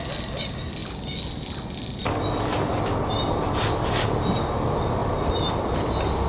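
Insects, likely crickets, chirping steadily in the background at a low level. About two seconds in a louder steady hiss of room noise comes in, with a few faint clicks.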